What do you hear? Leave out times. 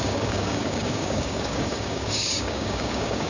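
Toyota pickup rolling down a steep grade, held back by its engine in first gear: a steady engine hum over tyre and road rumble.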